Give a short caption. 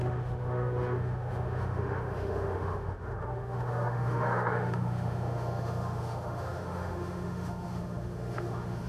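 Wind buffeting the microphone in a steady low rumble, with a walker's footsteps crunching on a trail lightly covered in ice and snow.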